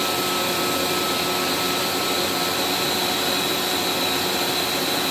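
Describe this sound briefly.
Ninja Auto-iQ blender motor running an automatic program on a smoothie.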